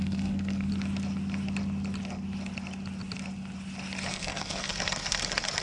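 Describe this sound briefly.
Steady low hum of a distant boat engine, slowly fading away.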